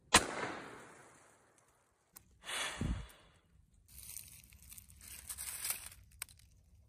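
A single shot from a large stainless revolver, a sharp crack with a long echoing tail that dies away over about a second and a half. A second, shorter loud sound follows about two and a half seconds later, falling in pitch.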